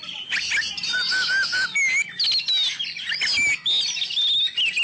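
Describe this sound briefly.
Oriental magpie-robin (kacer) singing loudly and without pause: a rapid, varied stream of whistled, gliding notes mixed with sharp clicks.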